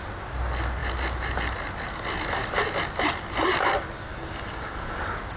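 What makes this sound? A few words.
rustling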